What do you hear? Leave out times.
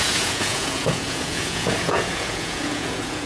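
A pangasius fillet and sliced onion sizzling steadily in oil in a nonstick frying pan.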